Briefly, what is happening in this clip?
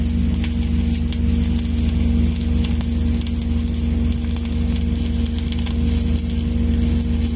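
Welding arc of an automatic orbital pipe-welding carriage, sizzling and crackling steadily as it lays a weld with wire feed and spatter, with a steady low hum underneath.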